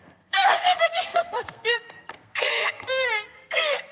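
A woman's exaggerated comic sobbing and whimpering in short broken bursts, her voice bending up and down in pitch.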